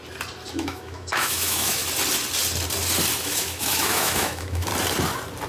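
Black tissue paper packaging wrapped around a shoebox being pulled back and handled, crinkling and rustling. It starts suddenly about a second in, goes on in uneven bursts, and dies down near the end.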